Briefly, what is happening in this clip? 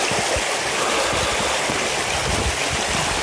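Flowing river water, a steady even hiss, with irregular low rumbles underneath.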